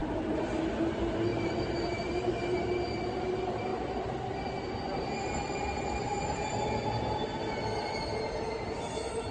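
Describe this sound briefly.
Orange-striped Chuo Line electric trains moving along the platform tracks: a steady rumble of wheels on rail with several high, steady whining and squealing tones over it.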